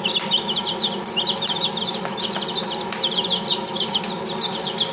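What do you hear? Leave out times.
A brood of six-day-old chicks peeping continuously, many quick high peeps overlapping without pause. A steady low hum runs underneath, and a few sharp clicks stand out.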